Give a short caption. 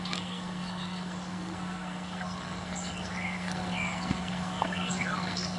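Tits calling with many scattered short, high chirps and twitters over a steady low hum.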